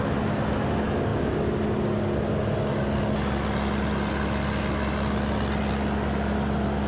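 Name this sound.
almond sweeper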